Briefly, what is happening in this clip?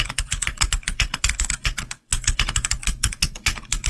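Steady, fast typing on a stock Redragon K673 Pro 75% mechanical keyboard with Redragon Red linear switches and double-shot ABS OEM-profile keycaps: a continuous stream of key clacks, broken by a couple of brief pauses.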